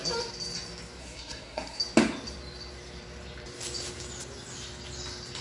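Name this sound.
dog bowl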